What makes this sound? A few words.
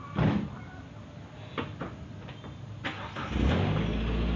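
truck engine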